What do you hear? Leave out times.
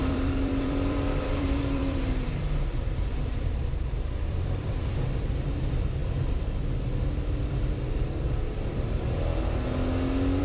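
BMW 328 engine heard from inside the cabin at race pace, its pitch climbing in repeated sweeps as it accelerates through the gears and falling away when it slows. Heavy road and tyre rumble from the wet track runs underneath.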